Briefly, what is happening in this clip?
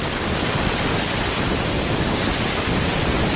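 Steady rush of wind over the camera microphone on a BMW R1200GS Adventure motorcycle riding at road speed, with road noise underneath.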